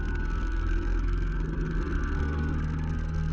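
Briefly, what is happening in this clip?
Motorcycle riding, heard from on board: the Honda NT700V Deauville's V-twin engine under a heavy wind rumble on the microphone.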